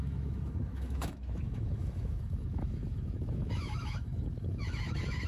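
A vehicle engine running with a low rumble, with a sharp knock about one and a half seconds in. A high, rapidly pulsing chatter comes in about three and a half seconds in and again near the end.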